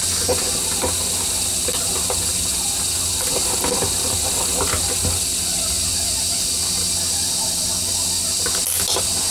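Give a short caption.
Small sharp clicks and taps of tweezers and a soldering iron against a connector and a metal bench vise while wires are soldered to the connector pins, over a steady high hiss.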